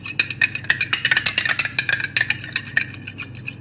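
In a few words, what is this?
stirring rod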